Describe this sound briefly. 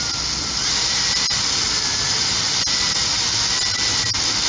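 Cordless driver drill spinning a Kanzawa K-150 adjustable circle cutter through a 3.5 mm polypropylene sheet: a steady, high motor whine with the cutter scraping the plastic.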